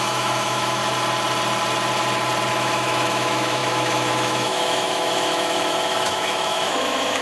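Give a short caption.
Metal-spinning lathe running, its roller tool pressing and rubbing along a spinning sheet-metal cone on the mandrel: a steady machine hum with a scraping, rubbing hiss.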